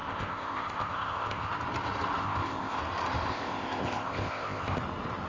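Two-car model train running along the track, its small electric motor giving a steady whirr, with occasional light clicks.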